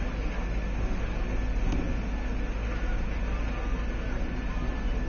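Steady low rumble of an apron shuttle bus's engine and running gear, heard from inside the cabin as it moves slowly, with a single sharp click about two seconds in.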